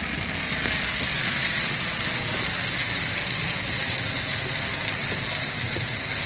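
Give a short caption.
A Christmas tree burning in a tall blaze, its needles and branches crackling and popping steadily.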